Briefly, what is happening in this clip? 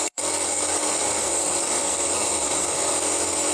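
Steady motorised whine of an engine-flush machine's pump running and circulating fluid through the hoses and canister.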